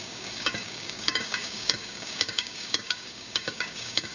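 Chicken breast sizzling in hot fat in a tilted stainless steel pan while it is basted with a metal spoon, about a dozen sharp clicks from the spoon striking the pan.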